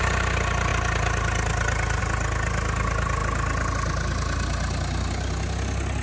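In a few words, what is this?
tractor engine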